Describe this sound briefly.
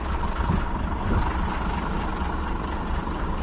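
Heritage diesel multiple unit's engine idling steadily while the train stands at the platform.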